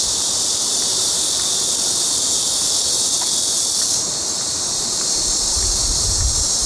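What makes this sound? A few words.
insects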